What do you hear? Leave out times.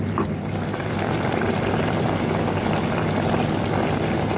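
Diced tomatoes simmering in a pot with a steady bubbling sizzle.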